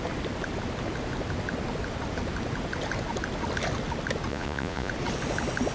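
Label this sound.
fishing reel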